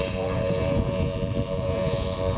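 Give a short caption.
Large radio-controlled PBY Catalina flying boat model in flight, its engines and propellers droning steadily. Gusting wind buffets the microphone with an uneven low rumble.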